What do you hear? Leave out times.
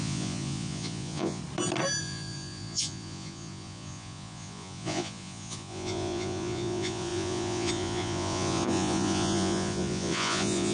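Steel plates and bracket of a Sinotruk Howo dump truck's rubber damper being worked apart by hand.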